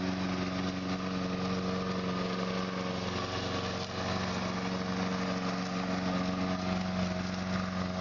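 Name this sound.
lawn mower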